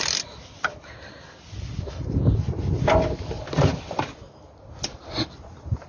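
Strap-type oil filter wrench being worked on the car's spin-on oil filter to loosen it. The strap rubs and creaks, with a brief rustle at the start, sharp knocks about three and four seconds in (the loudest), and a few lighter clicks after.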